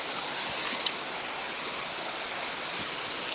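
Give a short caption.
Steady rush of falling water from a small waterfall, an even, unbroken hiss.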